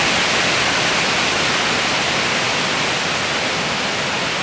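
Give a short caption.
Wind blowing through the forest trees.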